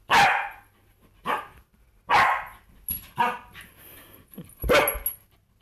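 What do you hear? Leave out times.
Pembroke Welsh corgi giving excited play barks while chasing a laser dot.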